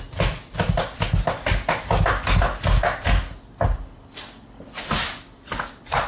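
Kitchen knife chopping food in a quick run of sharp taps, about three or four a second, pausing briefly about halfway through before starting again.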